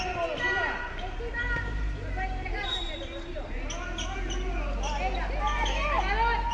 Colonia Juan XXIII, Alicante, Spain - (06 BI) School Playground
Binaural recording of a school playground at Colonia San Juan XXIII.
Recorded with Soundman OKM on Zoom H2n.
Comunitat Valenciana, España, November 2016